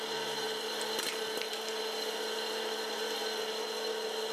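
Uncanny Brands Captain America hot-air popcorn maker running: its fan motor hums with a steady whine over a rush of blowing hot air, and a few kernels pop with sharp cracks between one and two seconds in.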